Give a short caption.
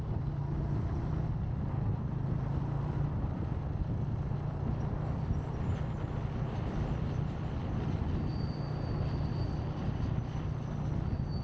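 Motorcycle engine running steadily at cruising speed, heard from the rider's seat, with road and wind noise.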